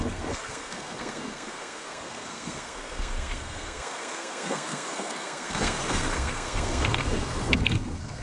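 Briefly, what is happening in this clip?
Kayak being paddled down a flowing river: water sloshing and splashing under the hull and paddle.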